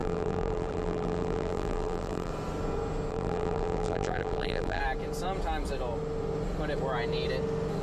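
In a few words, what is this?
skid loader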